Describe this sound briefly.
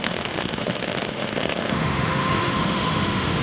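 Fireworks going off in a run of short clips: sharp bangs and crackles of aerial shells.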